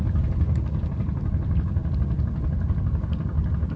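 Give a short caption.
Steady low rumble of wind buffeting an action camera's microphone by the open sea.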